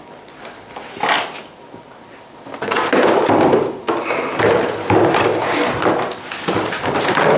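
Mobile phones being dropped one after another into a cardboard box on a table, a run of clattering knocks starting about two and a half seconds in.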